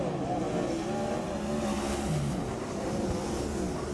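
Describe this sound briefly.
Several 360 sprint cars racing together, their 360-cubic-inch V8 engines overlapping and rising and falling in pitch as the cars accelerate and back off around the track.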